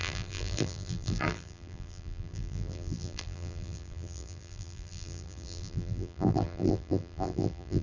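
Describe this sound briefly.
A large metal coin scraping the scratch-off coating from a lottery ticket in quick strokes, in bursts with brief pauses.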